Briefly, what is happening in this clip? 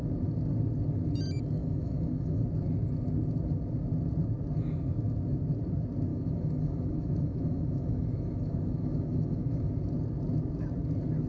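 Steady low rumble of wind and road noise on the microphone while riding a bicycle, with a few brief high ticks scattered through.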